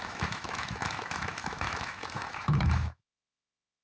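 Audience applauding. About three seconds in there is a single thump, then the sound cuts off abruptly.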